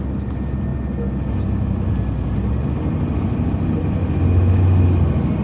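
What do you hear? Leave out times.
Detroit Diesel Series 60 engine of a 2003 MCI D4500 coach running, heard on board inside the bus.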